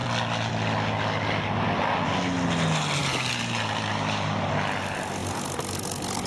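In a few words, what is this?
propeller aircraft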